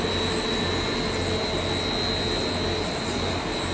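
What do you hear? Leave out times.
Cable extrusion machinery running steadily: a constant mechanical drone with a steady hum and a high, even whine, unchanging throughout.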